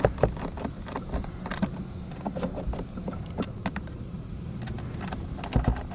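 Small metal clicks and clinks in irregular clusters as a socket and wrench are fitted to 10 mm nuts on the accelerator pedal bracket, over a steady low hum.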